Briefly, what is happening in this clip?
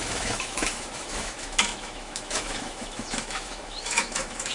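Small birds at a wooden feeder tray: pecking taps, rustles and wing flutters.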